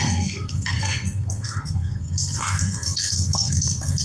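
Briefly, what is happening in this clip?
Hot cooking oil sizzling and crackling around samosas deep-frying in a kadhai, a hiss full of quick pops, over a steady low hum.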